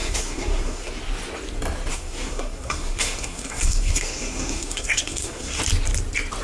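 Close-miked chewing and wet mouth sounds of someone eating rice and curry by hand. Scattered crackles and wet tearing come as a spicy fried whole chicken is pulled apart with the fingers, with low thuds, the loudest about three and a half and five and a half seconds in.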